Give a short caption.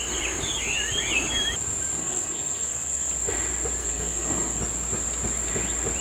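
Steady, high-pitched insect drone.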